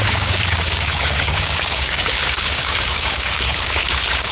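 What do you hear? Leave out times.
A mass of hybrid magur catfish feeding in shallow water, thrashing and splashing against one another: a dense, steady churning and crackle of water, over a low rumble.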